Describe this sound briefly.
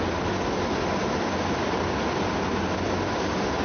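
Steady rushing hiss of air in a paint spray booth: compressed air through a hose-fed spray gun applying paint, together with the booth's ventilation, with a faint steady tone running through it.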